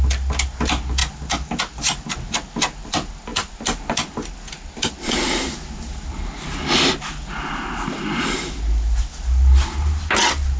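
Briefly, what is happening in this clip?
Hand rubbing and scraping on a car's rusty steel fender during bodywork repair: many small irregular clicks and ticks, with a few longer rasping strokes.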